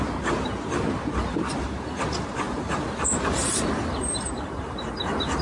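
Pencil lead scratching faintly on paper in short crosshatch strokes, about two a second.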